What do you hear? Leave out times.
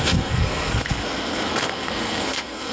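A 2-inch aluminium impact rain gun spraying.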